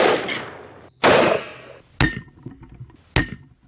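Four handgun shots about a second apart. The first two ring on with long echoing tails; the last two are sharper and die away faster.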